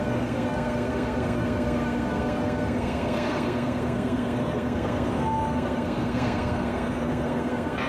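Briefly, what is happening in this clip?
Steady machine hum with several held tones, the running hydraulic drive of a Detsch W28K-89 pipe bending machine.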